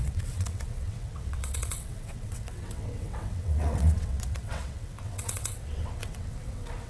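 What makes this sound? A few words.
computer keyboard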